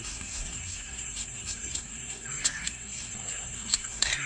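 Knife blade scraping the whitened skin of a pearl spot fish in short scratchy strokes, taking off the skin layer loosened by a soak in tamarind-and-salt water, with the fish worked by hand in the basin water. A bird calls twice in the background, about two and a half seconds in and again a little later.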